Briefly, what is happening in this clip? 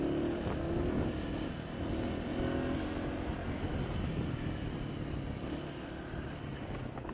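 Honda CRF230F dirt bike's air-cooled single-cylinder four-stroke engine running under way, its pitch rising and falling with the throttle.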